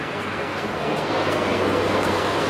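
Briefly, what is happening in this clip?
Outdoor traffic noise.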